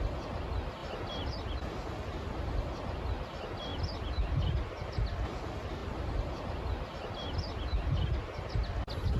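Wind buffeting the microphone in gusts, strongest near the end, over a meadow of swaying grass. Small birds give short, high chirps and twitters in the background.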